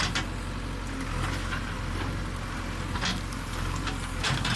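Backhoe loader's diesel engine running steadily while its bucket digs out a bush, with short sharp knocks just after the start, about three seconds in, and twice close together near the end.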